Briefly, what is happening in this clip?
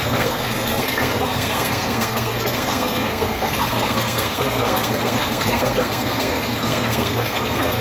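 Water running steadily in a bathtub while a wet dog is rinsed, water poured over it from a plastic cup.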